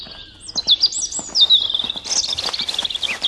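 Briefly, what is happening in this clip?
Several songbirds singing in short, varied phrases.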